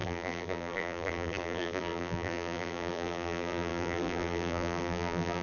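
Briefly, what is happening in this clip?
Box truck's engine running as it moves slowly along a narrow stone-paved street, a steady low rumble, with light footsteps on the paving stones.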